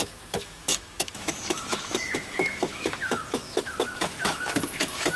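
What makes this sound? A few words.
birds, hoe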